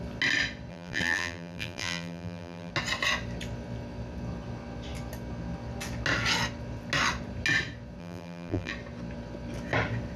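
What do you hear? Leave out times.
A metal spoon and fork clinking and scraping against a plate of rice in irregular clusters of sharp clicks, with short scrapes in between, during a meal.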